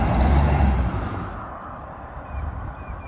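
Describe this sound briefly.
Road traffic driving over a level crossing: a heavy lorry and cars passing close by with engine rumble and tyre noise.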